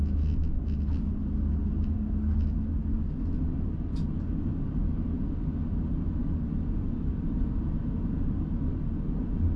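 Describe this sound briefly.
Siemens Combino low-floor tram running in service, heard from the driver's cab: a steady low rumble of the wheels on street rails with scattered sharp clicks.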